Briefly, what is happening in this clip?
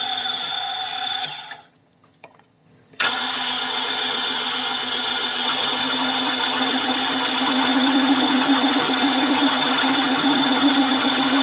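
Milling machine running an annular cutter into steel bar stock.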